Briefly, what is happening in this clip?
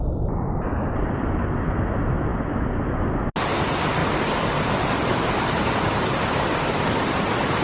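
Rocky mountain stream rushing over stones, a steady hiss of moving water.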